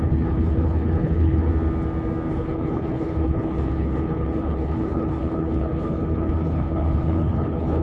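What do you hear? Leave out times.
Airbus A320 cabin noise beside the wing-mounted jet engine in flight: a steady engine drone and airflow rush with a strong low rumble and a few constant hum tones.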